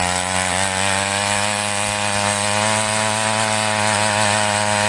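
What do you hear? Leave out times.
Small petrol mini weeder's engine running steadily at high speed while its rotary tines dig through loose soil.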